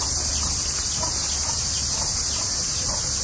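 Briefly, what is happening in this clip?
A steady, high-pitched chorus of insects buzzing without a break, with occasional short faint calls lower in the background.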